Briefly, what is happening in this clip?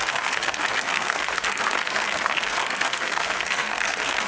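A crowd applauding: dense, steady clapping of many hands.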